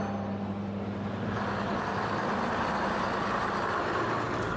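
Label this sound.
bus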